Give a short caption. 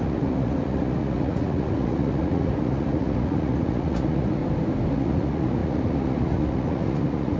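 Steady cabin noise inside an Airbus A320 on descent: the even rush of engines and airflow, with a faint steady hum running under it.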